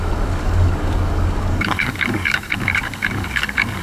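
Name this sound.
outboard motor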